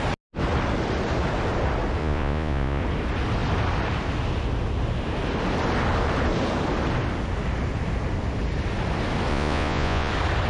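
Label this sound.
ocean surf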